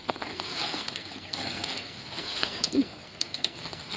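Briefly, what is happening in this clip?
Leaves and twigs rustling as someone pushes through forest undergrowth.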